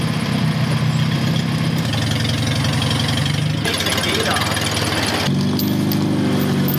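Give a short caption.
Old forklift's engine running, working as it moves and lifts timber.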